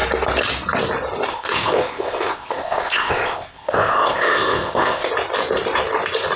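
Close-miked mouth sounds of eating pancit canton instant noodles: chewing with wet clicks and smacks, a short pause about three and a half seconds in, then noodles slurped in.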